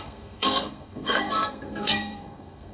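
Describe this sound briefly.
Metal slotted spoon scraping and clinking against a metal karahi (wok) as fried pieces are scooped out, in about five separate ringing strokes.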